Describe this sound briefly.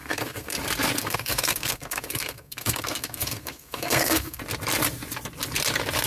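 Hands working small plastic model-kit parts: irregular clicks and snaps as pieces are pressed together, mixed with rustling of plastic and a few sharper knocks.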